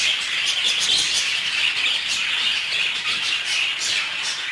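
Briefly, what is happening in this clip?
A flock of budgerigars chattering together: a dense, unbroken warbling with many short, sharp chirps and squawks mixed in.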